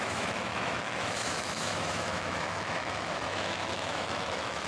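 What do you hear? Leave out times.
Several Bandolero race cars lapping a short oval track, their small engines running at racing speed in a steady, continuous mix of overlapping engine notes.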